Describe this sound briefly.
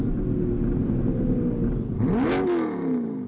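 C8 Corvette V8 through a Paragon Performance titanium cat-back exhaust, accelerating hard and climbing in pitch in several steps as it shifts up through the gears.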